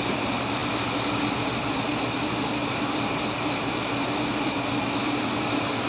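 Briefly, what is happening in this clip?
Steady chorus of crickets chirping in the night, a continuous high trilling pulse that does not let up.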